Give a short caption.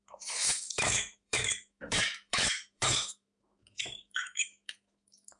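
Metal forks clinking and scraping on plates as chow mein noodles are twirled and eaten.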